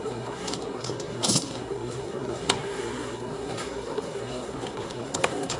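Metal clamps clicking and clinking as they are set and adjusted on a glued wooden box lid: a handful of sharp clicks, the loudest a double click about one and a half seconds in, over a steady hum.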